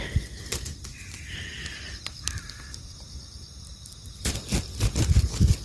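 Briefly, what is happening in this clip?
Rustling and low thumps of footsteps through grass and the small stick-and-film model being picked up.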